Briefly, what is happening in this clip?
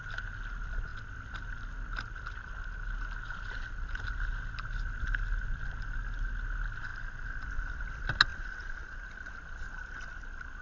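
Water lapping and sloshing against a bass boat's hull at the waterline, over a steady whine and low rumble.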